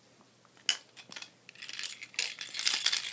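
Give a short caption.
Plastic baby toys handled and shaken, clicking and rattling.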